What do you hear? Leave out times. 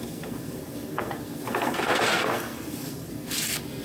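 Drawers of a white oak kitchen cart sliding out and in on metal full-extension drawer slides.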